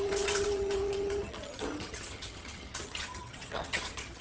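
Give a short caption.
A baseball card pack's wrapper being torn open by hand, crackling and crinkling in short bursts as the cards are pulled out.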